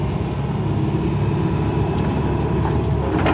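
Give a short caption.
Wheeled hydraulic excavator's diesel engine running steadily as its bucket smashes an old wooden fishing boat.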